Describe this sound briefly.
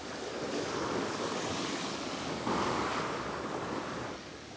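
Small waves breaking and washing up a sandy beach in two swells of foamy surf.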